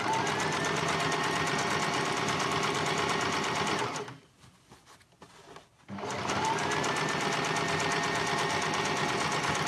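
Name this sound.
sewing machine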